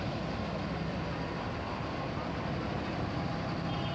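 Mercedes-Benz OH 1626 coach's diesel engine running with a steady low drone as the bus pulls slowly away.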